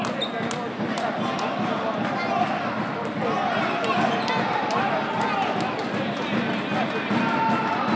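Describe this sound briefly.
A handball bouncing on an indoor court floor, heard as repeated sharp knocks, with voices from players and crowd underneath and a few brief squeaks.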